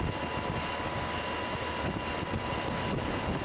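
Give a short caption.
Steady drone of an aircraft's engines with a constant whine, heard from on board.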